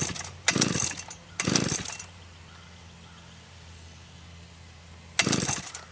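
Four quick pulls on a big chainsaw's recoil starter cord, three close together and one more a few seconds later, the engine turning over without catching. It is being cranked with no choke and the throttle held wide open to clear an engine believed flooded. A steady low hum underneath.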